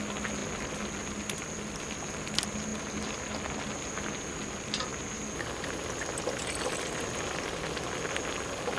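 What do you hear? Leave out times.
Stew bubbling at a full boil in a shallow aluminium pan on a portable gas burner.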